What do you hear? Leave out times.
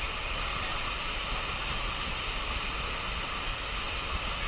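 Steady rush of water running down the lanes of a four-lane mat-racing water slide into its run-out.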